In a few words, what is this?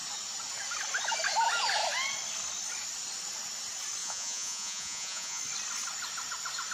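bird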